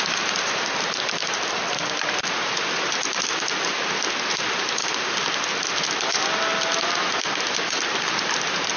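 Wood fire crackling in a steel fire ring, with irregular sharp pops and snaps from the burning logs.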